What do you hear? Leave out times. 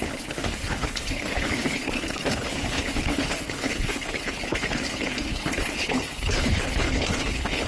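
Mountain bike descending a rough dirt trail: tyres running over dirt and rock, with frequent rattles and knocks from the bike and wind rumbling on the microphone.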